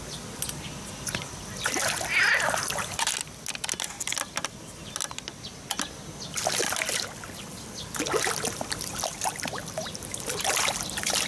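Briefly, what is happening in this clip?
Small hooked fish splashing and thrashing at the water surface again and again as it is played in on a pole rod.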